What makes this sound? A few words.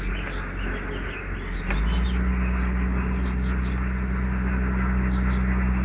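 bird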